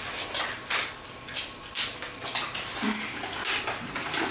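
Dogs eating treats: scattered sharp clicks and crunches, with a short whine about three seconds in.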